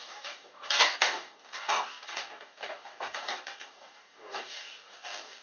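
Plastic and metal printer parts clattering and clicking as they are worked loose inside a stripped printer case: two sharp knocks about a second in, then irregular lighter clicks and rattles.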